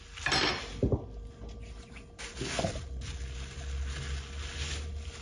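Tap water running over hands being washed, starting about two and a half seconds in, after a couple of short knocks.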